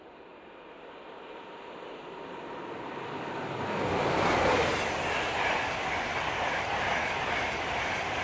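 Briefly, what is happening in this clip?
An InterCity 225 electric express, a Class 91 locomotive with Mark 4 coaches, passing at speed.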